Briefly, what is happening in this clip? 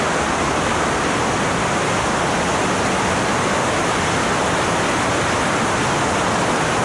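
Steady rush of wind noise on the microphone of a car at track speed, with the engine faintly heard underneath.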